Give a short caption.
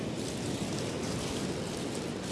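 Surf washing onto a beach.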